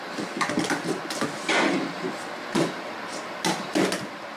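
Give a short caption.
Sport stacking cups clattering as they are rapidly stacked up and brought down on a stacking mat: quick runs of dense clacking clicks, broken by short pauses between runs.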